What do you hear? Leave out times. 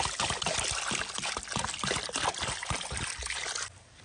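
Water poured in a stream into an aluminium basin of raw chicken pieces, splashing as the chicken is washed.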